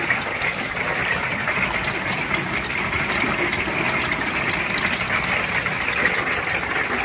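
Heavy rain mixed with tiny pellet hail drumming on an RV's roof and walls, heard from inside: a steady, loud, dense patter of many small hits.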